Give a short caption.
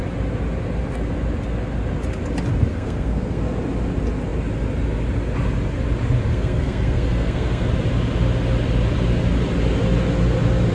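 Steady low mechanical hum of automatic car wash machinery, heard from inside a car as it rolls slowly into the wash bay.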